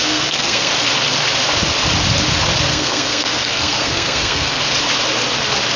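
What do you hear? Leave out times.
Steady rain falling on a cobblestone street, an even hiss with scattered drop ticks.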